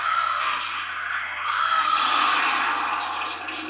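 Anime soundtrack playing: a steady rushing noise with a faint tone rising and falling through it, with no voices.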